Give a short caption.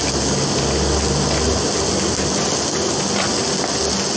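Mushrooms and vegetable slices sizzling steadily on an electric contact grill, with metal tongs clicking against the grill plates several times as the pieces are turned.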